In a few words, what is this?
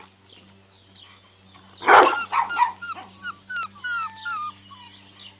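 dog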